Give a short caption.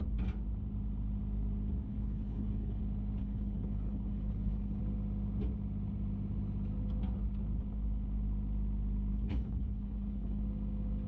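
Takeuchi TB125 mini excavator's diesel engine running steadily at working speed, with a few short knocks from the machine at work.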